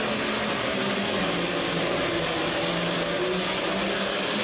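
Turbocharged diesel engine of a John Deere pro stock pulling tractor running flat out under load as it drags the weight sled, with a high, steady whine over the engine.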